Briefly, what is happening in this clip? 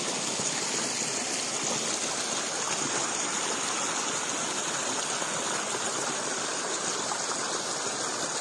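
A forest brook flowing: a steady, even rush of running water.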